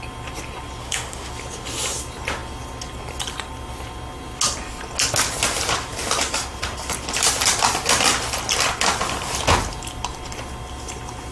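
Close-miked eating of chocolate-cookie ice cream sandwiches: quiet mouth clicks and smacks mixed with the crinkle of paper wrappers. The clicks come scattered, then thicken into a busy crackle in the middle before thinning out again.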